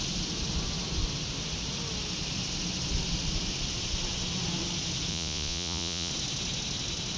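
Steady chorus of meadow insects, an even high-pitched hiss with no breaks, over a faint irregular low rumble.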